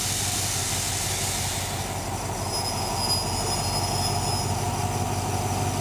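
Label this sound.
diesel locomotive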